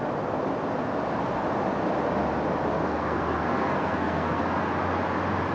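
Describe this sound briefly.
A large flock of white-cheeked starlings chattering together in a dense, continuous din.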